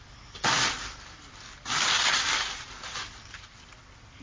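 Two bursts of dry palmyra palm fronds rustling and crackling in the crown, each starting sharply, the first short and the second, about two seconds in, lasting about a second.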